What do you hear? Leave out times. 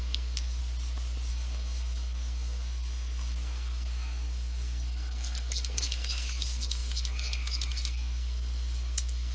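Steady low electrical hum.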